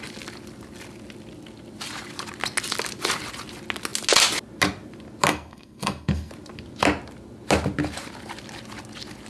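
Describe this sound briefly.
Thick pastel slime being stretched, folded and squished by hand.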